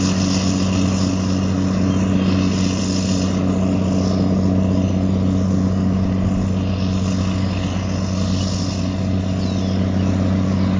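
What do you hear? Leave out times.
John Deere 4450's turbocharged six-cylinder diesel running steadily under load, pulling a round baler through a windrow.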